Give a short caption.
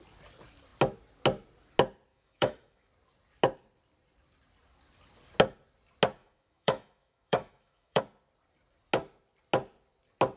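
Hatchet chopping into a wooden log.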